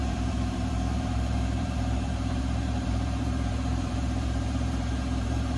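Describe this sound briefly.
Steady hum of an electric motor.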